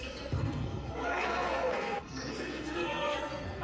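A volleyball struck hard once, a sharp thump about half a second in, followed by players and onlookers shouting, the sound echoing around a large sports hall.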